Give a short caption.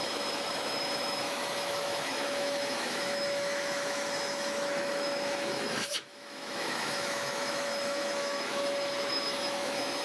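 Princess Jet Vac floating bagless cylinder vacuum cleaner running with its hose off, a steady motor whine.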